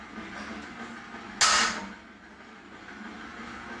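Iron plates of a loaded barbell set down on the gym floor about one and a half seconds in, with a single sharp clang that rings briefly. Low gym room noise before and after.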